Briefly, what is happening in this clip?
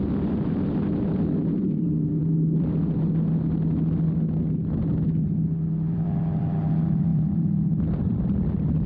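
Magni M16 gyroplane in cruise flight: the engine and pusher propeller drone steadily.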